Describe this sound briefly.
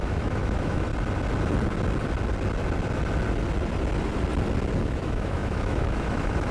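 Sport motorcycle running steadily at highway speed, around 88 km/h: an even engine drone mixed with heavy wind rush on the microphone.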